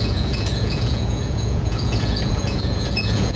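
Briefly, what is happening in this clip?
Scania K310UD double-decker bus on the move: a steady engine and drivetrain drone, with a light high tinkling over it.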